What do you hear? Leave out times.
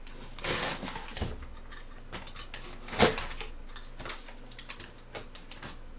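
Hands unpacking a boxed autographed football: rustling packaging and light, irregular tapping clicks.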